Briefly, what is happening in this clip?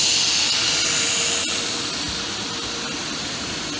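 Z-gauge model train running: a high hissing whine from the tiny locomotive's motor and wheels on the rails, its pitch dipping and rising. It fades somewhat.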